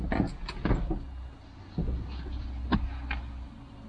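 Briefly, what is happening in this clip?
Chevrolet HHR rear seat being handled and folded forward: a string of irregular clicks, knocks and rattles from the seat-back latch, frame and hardware as it moves.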